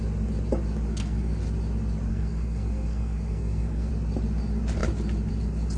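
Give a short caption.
Pot of ravioli boiling on a gas stove burner: a steady low rumble, with scattered light clicks and taps of a utensil stirring against the pot.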